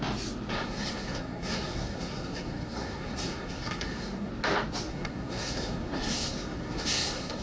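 Handling noise: soft rustles and light clicks of plastic model-kit parts being moved about, with one sharper click about four and a half seconds in.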